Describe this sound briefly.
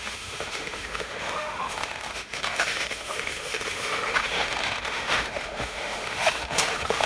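Long latex modelling balloons being twisted and handled: the rubber rubbing and crinkling, with scattered sharp clicks.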